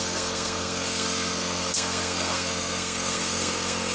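Compressed-air paint spray gun hissing steadily as paint is sprayed, over a steady mechanical hum. A single sharp click about two seconds in.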